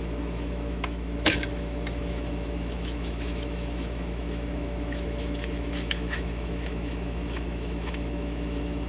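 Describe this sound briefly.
Handling noise as a metal tube shield is slid off an old radio chassis and a glass vacuum tube is worked out of its socket.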